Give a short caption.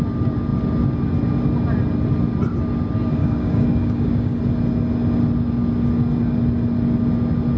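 Jet airliner cabin noise heard over the wing.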